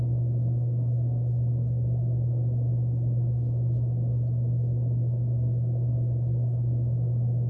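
A steady low hum runs under a faint noisy haze. A few faint, light scrapes come from a small face razor drawn across the skin of the cheek.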